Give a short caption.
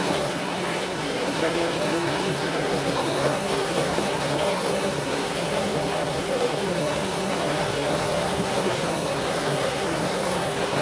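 Steady mechanical drone, like a motor running, with a faint low hum.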